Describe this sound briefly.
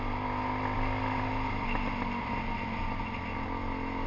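Suzuki DR-Z400's single-cylinder four-stroke engine running under way.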